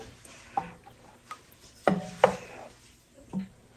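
A few faint, scattered knocks of a stirring utensil against a cooking pot as rennet is gently worked into warm milk.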